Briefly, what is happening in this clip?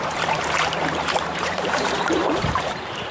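Shallow river water running, with irregular small splashes close by.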